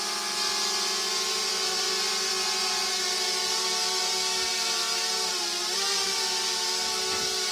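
DJI Mavic Mini quadcopter's propellers buzzing as it hovers, a steady high whine. The pitch dips briefly and comes back up about five and a half seconds in.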